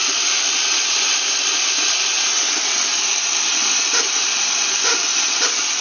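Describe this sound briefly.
An RC car's electric motor and drivetrain spinning fast, turning a 12-volt DC motor through a pinion so that it works as a generator charging the battery.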